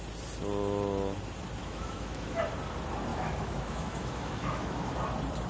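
A single steady-pitched animal call lasting under a second, about half a second in, over steady background noise.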